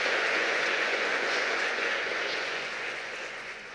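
Audience applauding, the clapping tapering off over the last second or so.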